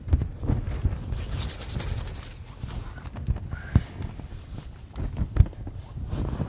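Soft irregular thumps and rustling from objects being handled on a tent floor, with a stretch of rustling about one and a half seconds in and a few sharper knocks.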